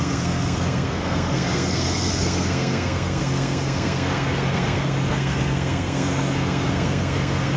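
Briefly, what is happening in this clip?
Motorboat engine running at speed, heard from on board over a steady rushing hiss.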